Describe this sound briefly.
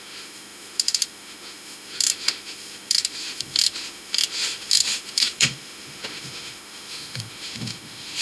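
Timing belt tensioner on a Renault 1.5 dCi diesel being adjusted by gloved hands.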